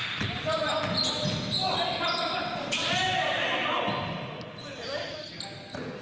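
Basketball game in a gymnasium: a ball bouncing on the hardwood floor with sharp impacts throughout, and players' voices calling out, all echoing in the large hall.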